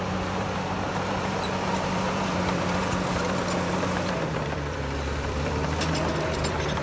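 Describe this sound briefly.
Heavy diesel engine of earthmoving machinery running loudly and steadily.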